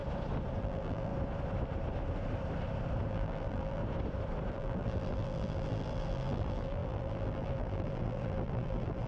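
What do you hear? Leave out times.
A vehicle running steadily, with a constant mid-pitched whine over a low hum and a dense rushing noise.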